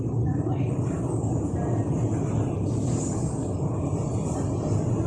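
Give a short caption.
Interior running noise of an MTR East Rail line electric train travelling at speed: a loud, steady low rumble of wheels on track, with a thin high hiss above it.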